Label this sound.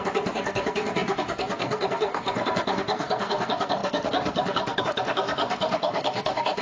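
hand saw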